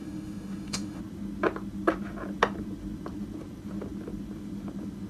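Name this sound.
handling clicks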